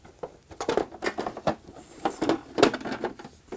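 Hard plastic refrigerator ice bin being handled: a run of irregular clicks and knocks as the cover's tabs are pushed in to lock and the bin is turned over, with a brief rustle midway.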